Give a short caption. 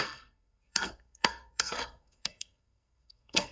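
Metal spoon clinking and scraping against a bowl while stirring rice into soup.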